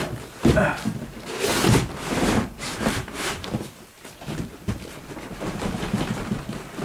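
A large cardboard PC-case box being turned over and set down: a sharp thump about half a second in and another a little over one and a half seconds in, then softer cardboard handling and scraping.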